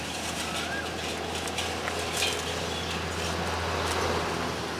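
Lumps of coal clattering as they are picked by hand and dropped into a wicker basket, a few sharp knocks among general outdoor noise. A steady low hum runs underneath and stops a little past four seconds in.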